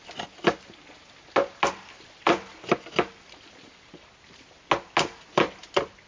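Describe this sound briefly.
A knife chopping on a wooden board.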